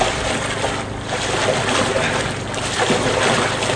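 Water splashing and sloshing as a person scrambles in shallow water beside a kayak, with wind buffeting the microphone.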